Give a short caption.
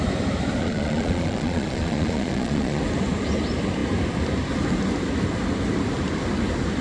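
Steady rushing of water spilling over a dam, a constant loud noise with a deep rumble underneath and no breaks.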